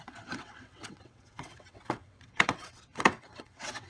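Fingers picking and tearing at a cardboard advent calendar door: a few short scratchy rips and taps, the clearest in the second half.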